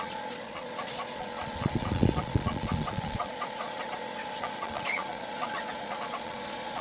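A 12-volt DC mini pump washer running with a steady whine and fast ticking while it sprays water onto a scooter. A louder, deeper rush of spray comes about one and a half seconds in and lasts about a second and a half.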